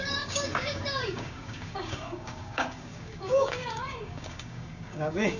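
Children's voices chattering in the background, with two sharp metallic clicks of a hand tool on the motorcycle's spoked wheel, about half a second in and about two and a half seconds in, the second the loudest.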